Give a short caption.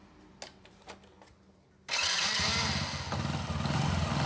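Honda Wave Alpha's single-cylinder four-stroke engine idling quietly.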